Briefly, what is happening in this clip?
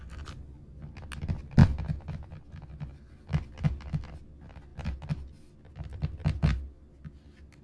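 Fingertips tapping on the front of a cardboard herb seed-kit box: irregular soft taps with a few sharper knocks.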